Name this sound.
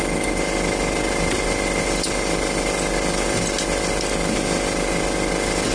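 hand tools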